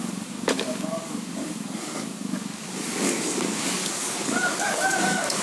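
Mother cat purring steadily, with newborn kittens giving thin high mews: a short one about half a second in and a longer one near the end. Two sharp clicks from handling.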